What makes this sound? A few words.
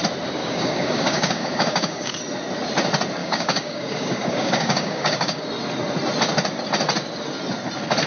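passenger train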